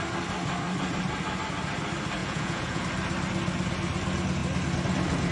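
Jumbo carpet spinner (centrifugal wringer) running with a thick 10-metre carpet loaded in its drum: a steady low mechanical hum of the motor and spinning drum, gradually getting a little louder.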